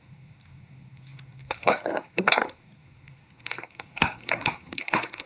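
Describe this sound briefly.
Dry, brittle soap balls crushed in the hands: two crumbly crunches.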